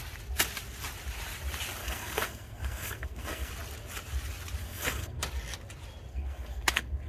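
Dry corn stalks and leaves crackling and rustling as they are handled and broken, with five sharp snaps spread through.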